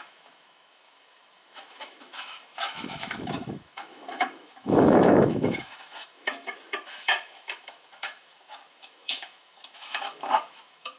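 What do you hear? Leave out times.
Hand tools handling the inside of a subwoofer enclosure: scattered light clicks, taps and scrapes as tweezers and a screwdriver work at the amplifier board and its wiring.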